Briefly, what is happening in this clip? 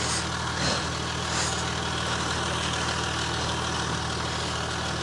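Diesel car engine idling steadily, with a few faint scrapes from a board digging snow and dirt by the front wheel.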